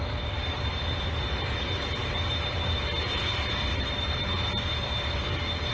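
A presidential helicopter's turbine engines running steadily on the ground, a constant high whine over a low rumble.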